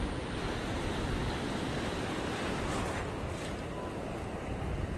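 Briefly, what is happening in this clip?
Ocean surf breaking and foamy water washing through the shallows, a steady rushing, with wind buffeting the microphone.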